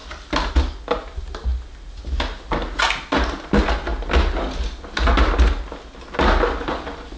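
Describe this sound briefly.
Irregular knocks, thunks and rustles of plastic toy packaging being moved and handled on a table, with dull bumps against the tabletop.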